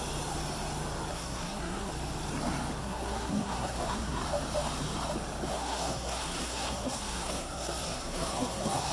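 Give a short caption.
Pressure washer running with a steady drone while its wand jets water against the back of a box truck, giving a constant spray hiss.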